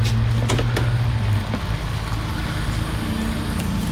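Mercedes-Benz GLC 300 tailgate latch clicks open about a second in, then a steady hum as the power tailgate lifts.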